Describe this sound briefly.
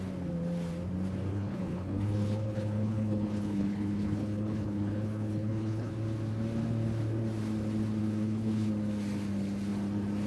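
Jet ski engine running steadily at speed.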